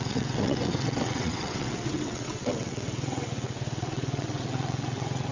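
Honda motorcycle engine running steadily while the bike is ridden slowly.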